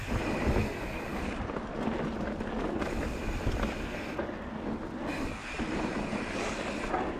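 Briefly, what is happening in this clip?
Mountain bike ridden fast down a dirt trail: a steady rough rumble of tyres on dirt and the bike rattling, with wind buffeting the microphone. A high steady buzz comes and goes in stretches.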